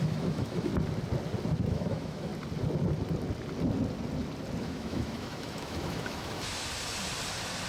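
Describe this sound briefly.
Heavy rain pouring steadily.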